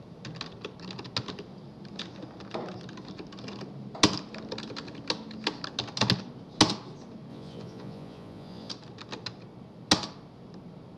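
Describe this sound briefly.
Typing on a computer keyboard: irregular runs of quick keystrokes broken by short pauses, with a few louder single key strikes.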